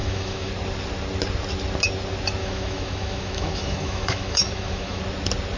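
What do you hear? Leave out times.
A serving utensil clinking and tapping against a bowl and baking pan while sausage is scooped out. About half a dozen separate clinks are spread out.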